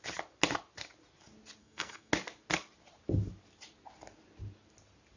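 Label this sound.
playing cards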